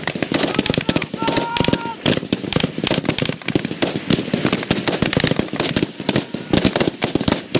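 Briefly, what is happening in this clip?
Sustained automatic fire from a belt-fed machine gun.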